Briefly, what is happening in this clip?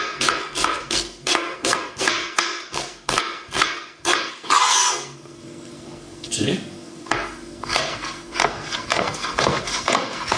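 Kitchen knife chopping red onion and green chillies on a cutting board.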